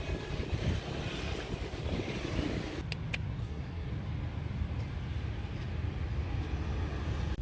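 Street traffic: motor scooters and cars passing, a steady low rumble with no clear single event, with a couple of faint clicks about three seconds in.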